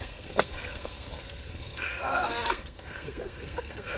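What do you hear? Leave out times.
Mountain bike riding over a dirt forest trail: a steady low rumble of tyres and bike rattle.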